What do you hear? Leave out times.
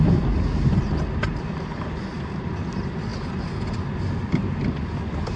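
Car engine and tyre noise heard from inside the cabin while driving slowly.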